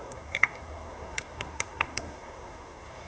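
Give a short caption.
Scattered light clicks and taps of small items being handled: a small metal lighter part on a wooden stick knocking against the rim of a glass jar, one knock ringing briefly. Later a sheet of sandpaper is handled, with a couple of short papery rustles.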